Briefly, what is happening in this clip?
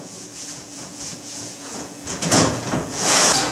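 CNC woodworking machining center running, with a hiss of air over a low mechanical hum.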